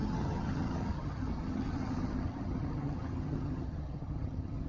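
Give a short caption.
Bajaj Pulsar 150 motorcycle's single-cylinder engine running while riding.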